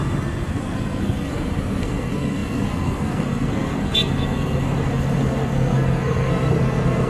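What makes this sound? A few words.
airplane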